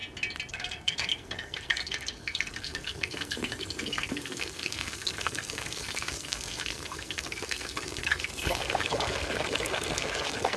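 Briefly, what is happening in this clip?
Breaded chicken deep-frying in hot oil.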